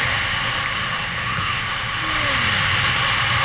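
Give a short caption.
Wind rushing over a helmet camera's microphone during a parachute descent.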